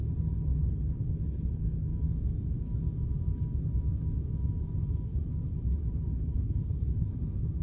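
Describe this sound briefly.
Airliner cabin noise on final approach and landing: a steady low rumble of engines and rushing air.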